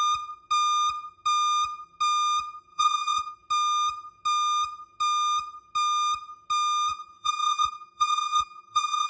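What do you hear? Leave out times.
DNI3502 armored forklift reverse alarm sounding its intermittent warning.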